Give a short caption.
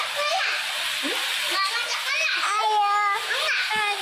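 Steady rain falling, a constant hiss.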